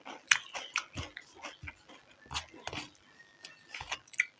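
Close eating sounds of people eating instant noodles with their hands: chewing, lip smacks and slurps in short, irregular snaps, with fingers working the noodles on steel plates.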